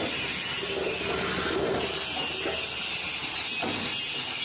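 A power tool running steadily in a metal workshop, a loud, even, harsh hiss that does not let up.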